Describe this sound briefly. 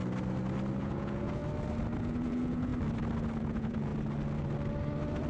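Yamaha YZF-R1 inline-four engine at racing pace, running continuously. Its pitch falls as it slows for a corner and rises again as it accelerates.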